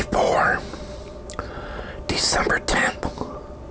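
A man whispering close to a clip-on lapel microphone, in short phrases with pauses between them.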